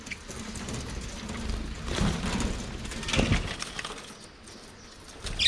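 Budgerigars calling in an aviary cage, with a short high chirp near the end. Two louder low rumbles come about one and a half and three seconds in.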